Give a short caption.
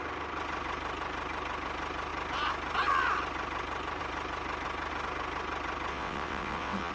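Tractor engine running steadily with a knocking chug, laid over a toy tractor driving.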